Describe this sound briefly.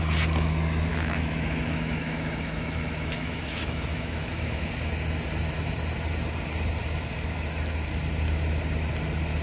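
Steady low motor hum with a few faint clicks.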